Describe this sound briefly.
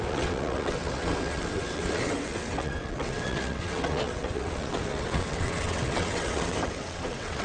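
Freight train of boxcars rolling past: a steady rumble of steel wheels on the rails with clickety-clack over the rail joints, and a faint high wheel squeal now and then.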